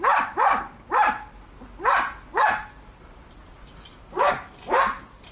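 A dog barking: seven barks, mostly in quick pairs with short pauses between.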